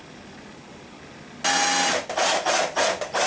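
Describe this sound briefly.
Assembly work on a pine frame: a cordless drill whirring in short bursts, and long stretches of crackling as a plastic bag of small hardware is handled and opened.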